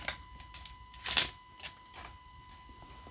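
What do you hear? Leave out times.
Trading-card booster pack wrapper crinkling and tearing open, with the cards being pulled out and handled in short irregular bursts of crackly rustling.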